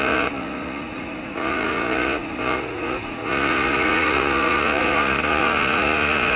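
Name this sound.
motorcycle engine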